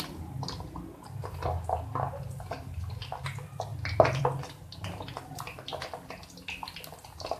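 Eggplant slices frying in hot oil in a pan: faint sizzling and crackling, with soft taps as more slices are laid in one by one, the loudest about four seconds in.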